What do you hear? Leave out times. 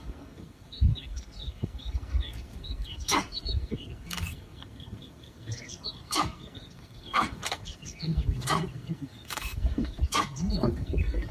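Wild birds chirping and calling.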